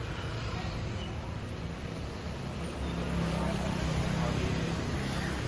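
Road traffic: cars and motor scooters running past in slow, busy street traffic. A steadier engine hum swells louder about halfway through.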